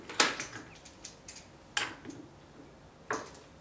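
Metal screw clamp being fitted and tightened on a wooden batten: a string of irregular sharp clicks and knocks, the loudest about half a second in.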